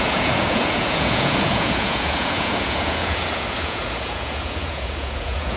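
Small waves breaking and washing up over wet sand around rocks: a steady rush of surf that slowly eases off, then builds again near the end as the next wash comes in.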